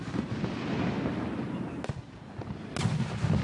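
Aerial firework shells bursting during a fireworks grand finale: sharp bangs at the start, about one and a half seconds in and again about a second later, over a continuous low rumble of further reports.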